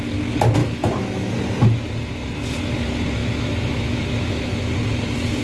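Double-die paper plate making machine running with a steady motor hum, with a few sharp clunks about a half and one and a half seconds in.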